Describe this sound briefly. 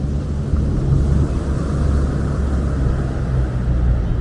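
Sea waves breaking and washing up a pebble beach, with a steady low rumble underneath.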